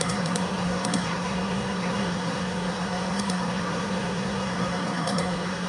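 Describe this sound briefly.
Macintosh SE running with its loud, steady fan hum, which the owner believes is abnormal. A few faint mouse-button clicks come over it.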